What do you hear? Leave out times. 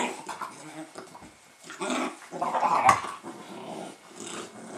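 Fila Brasileiro puppies growling while they play-fight, with scuffling on the couch.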